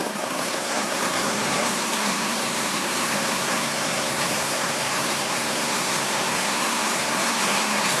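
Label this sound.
motorcycle engine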